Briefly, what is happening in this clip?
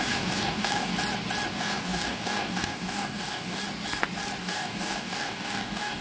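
CO2 laser engraving machine raster-engraving.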